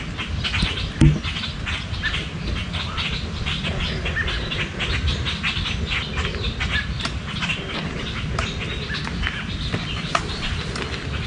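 Footsteps crunching on a gravel path, with songbirds chirping around them. There is one sharp knock about a second in.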